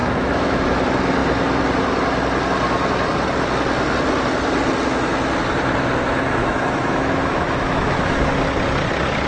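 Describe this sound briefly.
Allis-Chalmers farm tractor engines running as the tractors drive slowly past, one after another, at a steady level; their engine tones shift as each tractor goes by.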